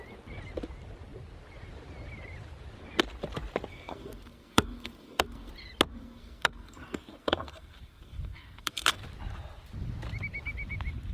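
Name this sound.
knocking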